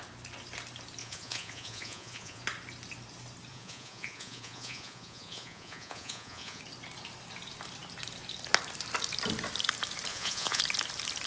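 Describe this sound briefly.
Flat shrimp meatball patties frying in hot oil in a stainless steel pan, with a continuous crackle and frequent sharp spits.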